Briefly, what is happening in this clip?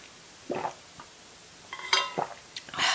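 A person drinking from an insulated metal water bottle: quiet swallows and small clicks.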